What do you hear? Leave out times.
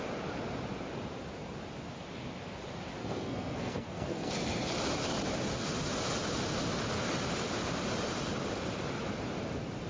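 Ocean surf washing onto a sandy beach, mixed with wind buffeting the microphone.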